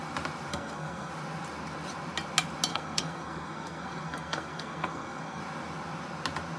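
Wooden spatula knocking and scraping against a non-stick frying pan while glass noodles, shrimp and green beans are stirred. There are scattered sharp knocks, clustered around the middle, over a steady background hiss.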